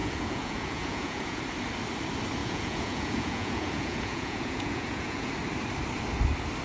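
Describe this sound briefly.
Small waves washing onto a sandy shore, a steady rushing.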